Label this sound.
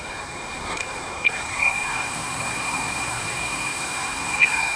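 electric motor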